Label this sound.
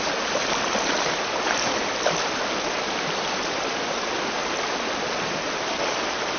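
river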